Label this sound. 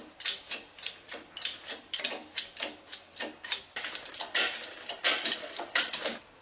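metal parts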